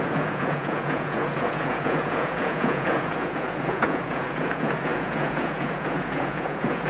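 Side-wheel paddle steamer under way: its paddle wheels churn and splash the river water in a steady rushing noise, over a low steady hum.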